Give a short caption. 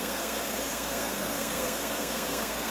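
Ninja Professional 1100-watt countertop blender running steadily at speed, blending ice with pineapple juice, coconut cream and evaporated milk into a piña colada.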